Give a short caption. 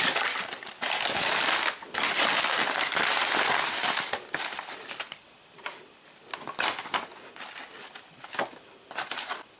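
Crinkly gift wrapping being pulled open and crumpled by hand.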